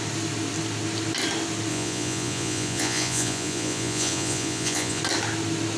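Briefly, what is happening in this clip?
A metal ladle clinking and scraping against a stainless steel saucepan as boiling milk tea is scooped up and poured back to beat it, dhaba style.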